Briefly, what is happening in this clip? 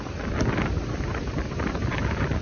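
Wind buffeting the microphone over the rush of rough open sea, with waves breaking into foam and spray alongside a ship in irregular surges.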